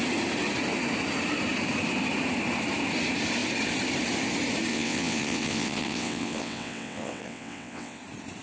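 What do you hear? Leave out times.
A freight train of tank wagons, hauled by an electric locomotive, passing close by at speed with its rolling rumble and wheel noise.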